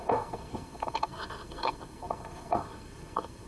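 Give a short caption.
A few short knocks and clinks of kitchen things being handled on a worktop.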